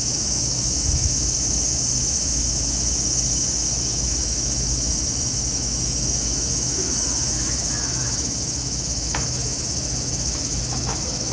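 Cicadas droning steadily in a high, unbroken hiss, over a low steady hum, with a few faint ticks near the end.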